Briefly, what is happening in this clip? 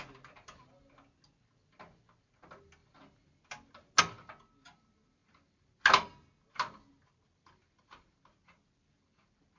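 Irregular sharp clicks and knocks, as of hard objects being handled or set down, a few dozen at uneven spacing with several much louder than the rest.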